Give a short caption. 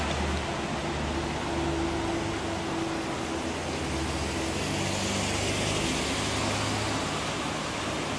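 Steady city traffic noise with a low engine rumble and hum.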